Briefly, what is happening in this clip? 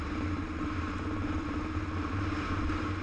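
Honda TRX400EX sport quad's single-cylinder four-stroke engine running steadily as it is ridden along a dirt trail, its note changing several times with the throttle.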